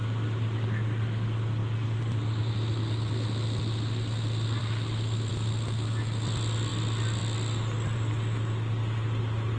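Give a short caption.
A heavy machine's diesel engine running with a steady low hum while the truck crane lowers a tracked drilling rig into the pit.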